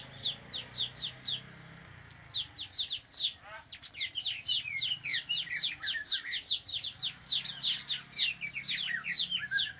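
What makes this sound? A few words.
prinia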